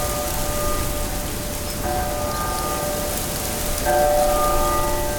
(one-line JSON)
{"title": "Povoa Das Leiras, church bells from Candal - church bells from Candal", "date": "2012-07-19 12:00:00", "latitude": "40.85", "longitude": "-8.17", "altitude": "715", "timezone": "Europe/Lisbon"}